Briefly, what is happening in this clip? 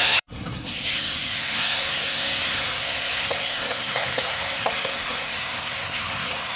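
Peppered turkey bacon frying: a steady sizzling hiss with scattered small pops.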